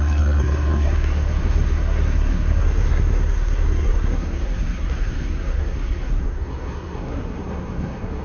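Street traffic: a heavy motor vehicle's engine rumbling low and steady, then dropping away about six and a half seconds in, leaving quieter traffic noise.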